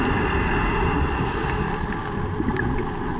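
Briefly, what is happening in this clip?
Underwater sound picked up by the camera.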